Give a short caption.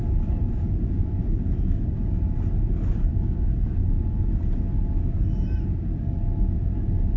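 Cabin noise aboard a Boeing 787 Dreamliner moving along the runway: a loud, steady low rumble from the engines and airframe, with a few faint steady tones above it.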